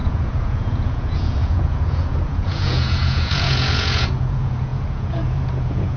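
Rustle and scrape of a flower arrangement being handled and set against the wall, lasting about a second and a half, about two and a half seconds in, over a steady low hum.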